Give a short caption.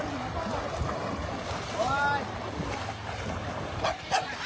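Water sloshing and lapping around elephants and people wading in a lake.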